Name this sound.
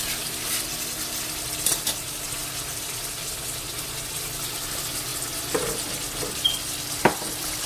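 frying meat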